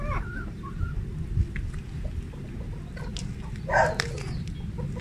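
A flock of chickens clucking, with short calls near the start and a louder, harsher call about three and a half seconds in.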